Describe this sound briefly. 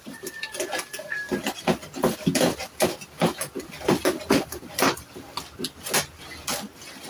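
Plastic paddle stirring detergent mixture in a plastic basin.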